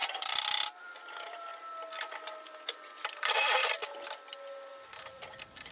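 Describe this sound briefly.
Metal clinks, scrapes and rattles of a wrench and bolts being worked to fasten a plywood shelf to a steel grill stand, with a few louder rattling bursts.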